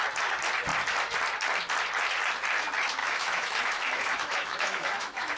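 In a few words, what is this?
audience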